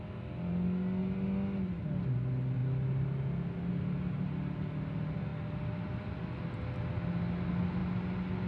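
The 2.2-litre four-cylinder engine of a 2000 Toyota Camry, heard from inside the cabin, pulling hard at high revs under full acceleration. About two seconds in, its pitch drops as the transmission shifts up, then climbs slowly and steadily as the car gathers speed.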